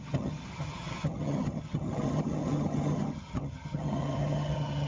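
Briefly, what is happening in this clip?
Propane burning in the combustion chamber of a TS-20B turbostarter, lit by continuously sparking plugs: a rumbling burn that catches suddenly.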